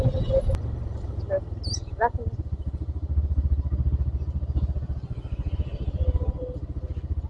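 TVS Raider 125's single-cylinder engine running at low speed, heard close up from the rider's seat. A vehicle horn honks briefly right at the start.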